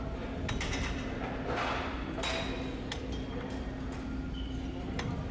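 Weight-stack plates of a glute kickback machine knocking and clinking irregularly as a leg pushes the lever through reps, with a steady low hum underneath.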